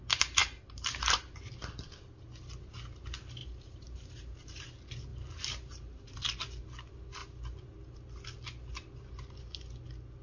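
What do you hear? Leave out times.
Close handling sounds of slime play.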